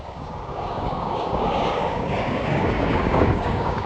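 Wind: a steady rushing noise that swells after about a second.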